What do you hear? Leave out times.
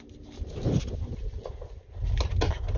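Steel hand tools, a socket ratchet and a combination wrench, clinking and clicking against each other and the suspension in a run of sharp, irregular clicks while the lower control arm bolts are undone.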